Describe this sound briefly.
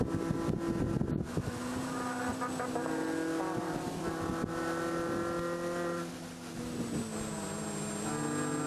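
A 2006 Mini Cooper S JCW's supercharged four-cylinder engine at race pace, heard from inside the stripped cabin. It climbs in pitch as it pulls through third and fourth gear, and drops at gear changes and lifts several times.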